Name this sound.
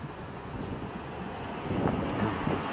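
traffic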